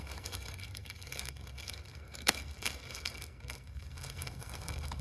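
Clear plastic wrapping crinkling and crackling as gloved hands pull it off an amplifier, with a sharper crackle about two and a half seconds in.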